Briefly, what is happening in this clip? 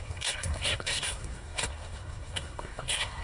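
Close-up mouth sounds of eating rice and chicken curry by hand: wet lip smacks and chewing clicks, a handful of short, sharp smacks spaced unevenly.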